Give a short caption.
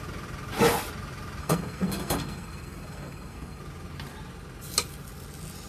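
Kitchen clatter as skewers of marinated chicken are handled and lowered into a tandoor oven: a few short sharp knocks and clinks.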